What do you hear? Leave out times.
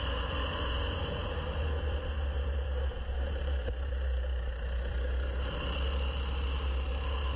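Racing kart's engine running hard, heard up close from the kart itself, its note rising and falling slightly between corners and straights over a heavy low rumble.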